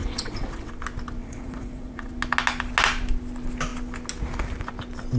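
Scattered small clicks and taps of fingers and tools handling parts inside an opened MacBook Pro, with one sharper click about three seconds in, over a steady low hum.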